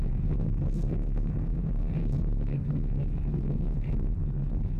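Steady engine and road noise of a 2016 Chrysler 200C sedan on the move, heard inside the cabin, loud and unchanging.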